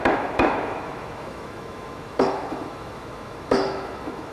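A steel shotgun barrel tube struck against a stack of steel bars, to show that the hardened barrel steel doesn't dent. Three quick metallic knocks in the first half-second, then two single strikes later, each leaving a brief metallic ring.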